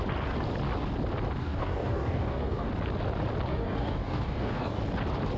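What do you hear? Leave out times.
Loud, steady wind rush buffeting the microphone of a motorcycle riding at road speed, with engine and road noise mixed in beneath it.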